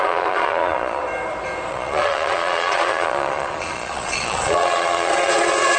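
A train horn sounding long, loud blasts, several notes held together as a chord, swelling anew about two and four and a half seconds in.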